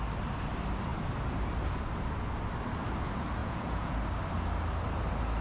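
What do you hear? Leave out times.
Steady traffic noise from a busy city road, with vehicles running past and a continuous low rumble.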